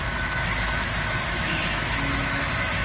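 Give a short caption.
Model railroad coal train running along the layout track: a steady low rolling rumble of wheels and motors with a constant thin high whine.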